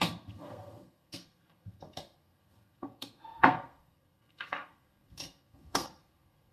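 Casino chips clicking as they are taken from a stack and set down one by one on a craps table layout: about a dozen separate sharp clicks, the loudest about halfway through.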